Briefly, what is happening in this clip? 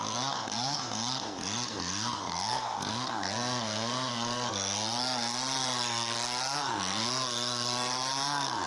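Two-stroke chainsaw cutting into the base of a thick teak trunk, held near full throttle. Its engine pitch dips and recovers again and again as the chain bogs and frees in the cut.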